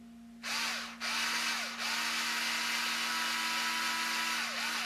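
Cordless electric screwdriver with a flexible shaft extension running in bursts to back out the C-hub screws on an Axial SCX10 II axle. It starts about a second in, stops briefly, then runs steadily, its whine dipping in pitch a few times under load near the end.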